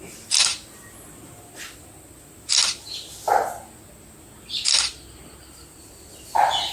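Camera shutter clicking three times, about two seconds apart, as photos are taken of a posed group.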